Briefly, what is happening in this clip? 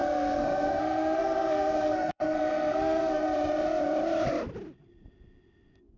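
Brushless motors and propellers of a small ZMR150 racing quadcopter (DYS 1806 3100Kv motors) whining steadily in flight, heard from the camera on the quad.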